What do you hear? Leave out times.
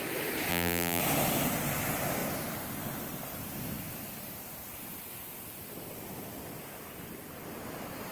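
Ocean surf breaking and washing up a sandy beach.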